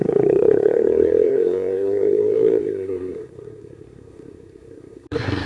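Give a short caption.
A motorcycle pulls away and accelerates, its engine pitch rising steadily.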